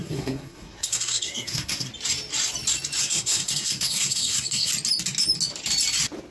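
Rapid, scratchy scraping of a hand tool against the rubber inside a bus tyre. It starts about a second in and stops abruptly near the end, after some dull handling bumps at the start.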